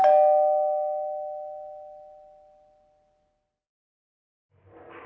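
Two-note ding-dong doorbell chime: a higher note, then a lower one a moment later, both ringing out and fading over about three seconds. A faint rising noise comes in near the end.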